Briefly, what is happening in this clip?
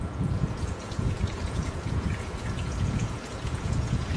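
Hot oil sizzling and crackling around bread-and-chicken balls deep-frying in a pan. A faint steady whine runs underneath.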